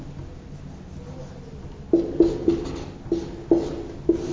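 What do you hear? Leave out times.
Whiteboard marker being written with on a whiteboard.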